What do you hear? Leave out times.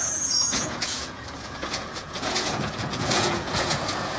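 Automated side-loader garbage truck collecting a recycling cart.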